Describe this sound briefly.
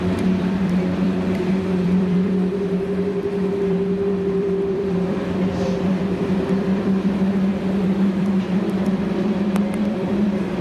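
A steady engine drone with a low, even hum that holds its pitch.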